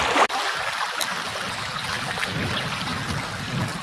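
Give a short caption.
Water lapping and splashing against a small boat on choppy sea, with gusts of wind rumbling on the microphone.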